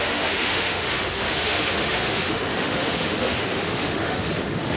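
Steady wind buffeting the microphone, with water rushing past a moving ferry.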